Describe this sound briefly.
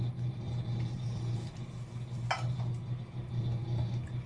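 A wooden spoon and pan scraping and tapping against a steel tray as hot peanut-caramel mixture is poured out and spread flat.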